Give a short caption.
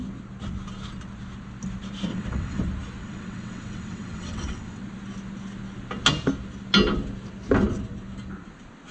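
Hands working on the underside of a UTV: light handling noise and a few faint knocks.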